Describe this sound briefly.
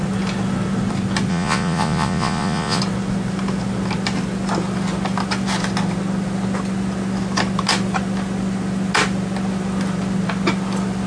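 Scattered sharp clicks and taps from hands handling the opened laptop's plastic and metal parts during reassembly.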